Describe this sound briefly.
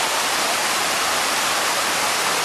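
Steady rush of Fukiware Falls, a broad, low waterfall pouring over a step in the riverbed rock into a narrow gorge, its flow light, perhaps from a water shortage.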